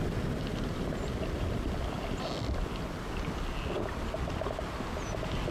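Underwater ambience: a steady low rush of water noise with faint scattered clicks.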